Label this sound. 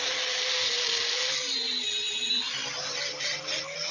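angle grinder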